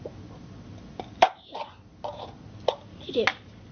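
Paper cup being punctured and handled: a few sharp clicks and taps as a hole is poked through the bottom of the cup, the loudest about one and a half seconds in, and a tap near the end as the cup is set down on a wooden table.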